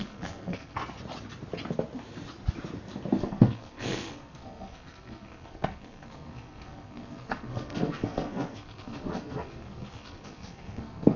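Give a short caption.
Shih Tzu puppies, about six weeks old, playing with their mother: small dog noises among scattered light clicks and rustles.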